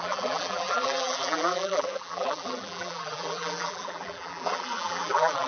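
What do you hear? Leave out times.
Enduro motorcycle engine revving.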